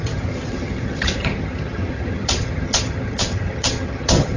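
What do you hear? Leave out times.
Gas range burner igniter clicking as the burner is lit: a few sharp clicks.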